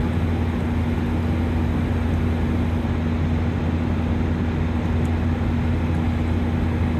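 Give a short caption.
Steady cabin noise inside a Boeing 737-800 in flight: the drone of its CFM56-7B jet engines mixed with rushing airflow, with a strong low hum and a steady tone beneath it.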